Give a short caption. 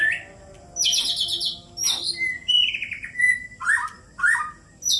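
Two caged white-rumped shamas (murai batu) singing against each other in a competitive bout: fast, varied phrases of whistles, harsh squawks and clicking notes, broken by short pauses.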